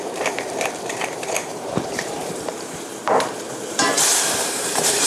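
A wooden pepper mill being twisted, giving a run of quick grinding clicks. From about four seconds in, a wooden spatula stirs spinach in a hot saucepan with a louder, steady hissing sizzle.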